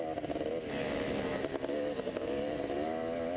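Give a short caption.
Motocross bike engine under hard riding, its pitch rising and falling again and again as the throttle is worked and gears change through corners and straights, with wind rumble on the helmet-mounted camera.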